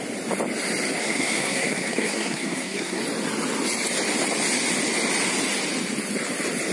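Waves of a rough sea breaking and washing up a sand-and-shingle beach in a steady rush of surf.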